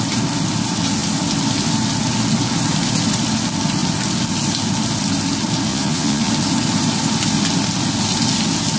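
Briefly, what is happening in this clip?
Lamb chops and garlic sizzling steadily in oil in a frying pan, with a steady low hum underneath.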